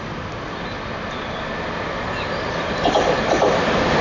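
Electric multiple-unit passenger train approaching, its running noise growing steadily louder, with a few sharp clacks and brief squeals from the wheels about three seconds in.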